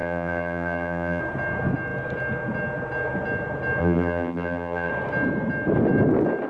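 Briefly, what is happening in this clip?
Diesel freight train approaching from a distance.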